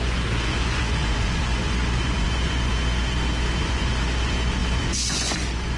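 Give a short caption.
Shop dust collection system and a CNC router's vacuum hold-down pump running together: a steady rushing noise over a low hum.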